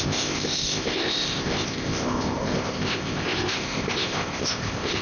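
Freight train of loaded open hopper wagons rolling past at close range: steady wheel and rail noise with a string of clicks and knocks from the wheels.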